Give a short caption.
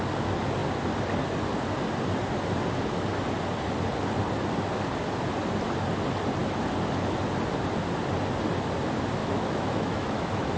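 Steady rushing of whitewater on Silver Creek, pouring over a low rock ledge and churning in the pool below. It is an even, unbroken roar, strongest in the low and middle range, with no separate splashes standing out.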